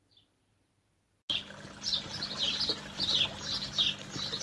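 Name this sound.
birds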